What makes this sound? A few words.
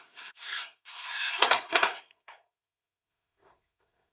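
stop collar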